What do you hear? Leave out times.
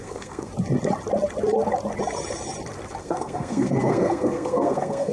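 Underwater recording.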